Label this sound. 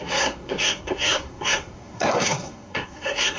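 wood file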